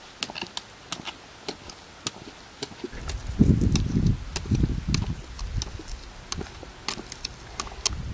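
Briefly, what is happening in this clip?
Footsteps and trekking-pole tips tapping on a rocky dirt trail, heard as irregular sharp clicks.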